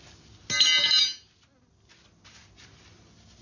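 A sudden loud metallic clatter with ringing about half a second in, lasting about half a second, from loose steel mower-blade hardware being handled, with fainter clinks afterwards.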